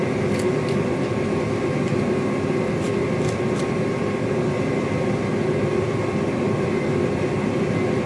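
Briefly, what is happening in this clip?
Steady mechanical hum with several steady tones in it, like a machine running.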